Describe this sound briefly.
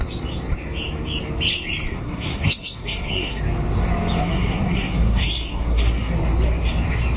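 Many caged songbirds chirping and calling at once: a dense, continuous chatter of short high chirps.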